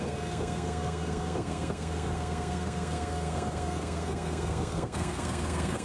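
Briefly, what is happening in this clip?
Engine idling steadily, a continuous mechanical hum.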